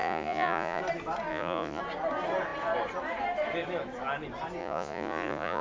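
Crowd chatter: many people talking over one another at once, with no single voice standing out.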